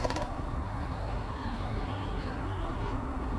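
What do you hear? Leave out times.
Small birds chirping faintly over a steady low rumble, with three short, harsh, rasping calls.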